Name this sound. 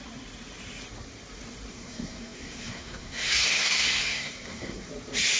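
steam locomotive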